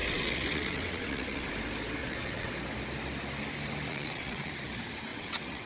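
Low, steady hum of a motor vehicle's engine running close by, swelling at the start and slowly fading away.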